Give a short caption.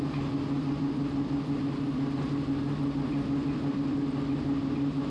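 John Deere combine running at a steady, even drone while unloading black beans from its grain tank.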